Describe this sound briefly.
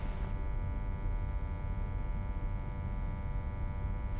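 Steady low electrical hum with a faint buzz of fixed overtones: quiet room tone.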